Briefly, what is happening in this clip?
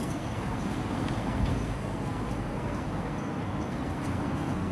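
Steady low rumble of road traffic.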